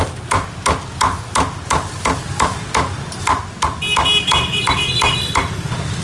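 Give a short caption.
Meat cleaver chopping through a slab of crisp-skinned Vietnamese roast pork (heo quay) onto a round wooden chopping block.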